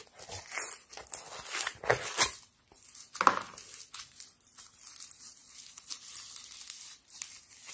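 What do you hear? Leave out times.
Foam-bead slime (floam) squeezed and stretched by hand, giving irregular crackling and squishing.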